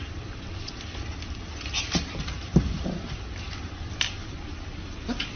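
Two mini goldendoodle puppies play-fighting on blankets, making a few short grunting or growling noises, with scattered small knocks and rustles. The loudest noise comes about two and a half seconds in, over a steady low hum.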